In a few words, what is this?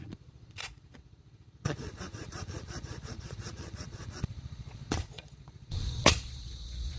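hatchet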